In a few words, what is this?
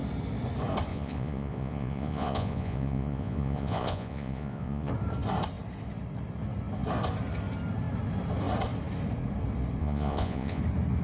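pile driver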